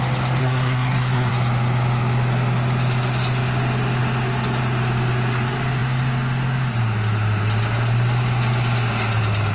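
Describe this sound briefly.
Heavy earthmoving machine's diesel engine running under load.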